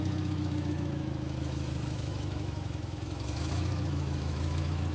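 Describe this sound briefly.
Propane-fuelled Clark GC30S forklift engine running and revving up and down as the forklift travels under load.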